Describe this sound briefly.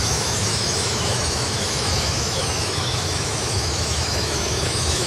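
A huge flock of blackbirds roosting in trees, a dense, unbroken chatter of many overlapping high-pitched calls.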